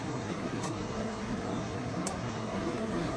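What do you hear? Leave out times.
Seoul Subway Line 5 5000-series train with ABB GTO inverter drive, heard from inside the car while running at speed: a steady, loud rumble of wheels and running gear.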